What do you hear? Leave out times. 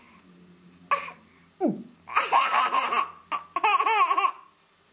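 Baby girl laughing hard in repeated bursts, with short pauses for breath between them.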